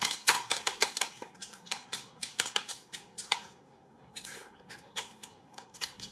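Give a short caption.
Close-up eating sounds of a man chewing dumplings: quick, wet smacking mouth clicks in irregular runs.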